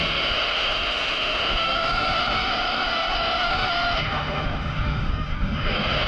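Brushless motors and propellers of an iFlight Nazgul FPV quadcopter whining, recorded by the GoPro on board. The whine steps up in pitch about two seconds in, nearly drops out around four seconds in as the throttle is cut, then climbs back in pitch as power returns near the end.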